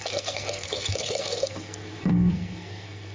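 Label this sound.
water pouring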